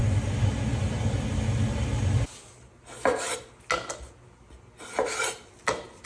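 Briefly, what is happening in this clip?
A pot of water at a rolling boil on the stove.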